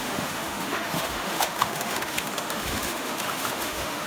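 Shallow river running over stones, with splashes and gurgles as a stainless steel camp cup is dipped in and filled; two sharper splashes come about one and a half seconds in.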